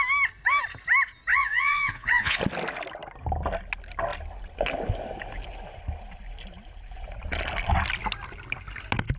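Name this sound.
dog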